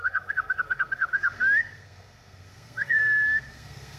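A person whistling to rouse puppies: a quick run of short whistled notes, about eight a second, ending in an upward slide, then about three seconds in a single held whistle lasting around half a second.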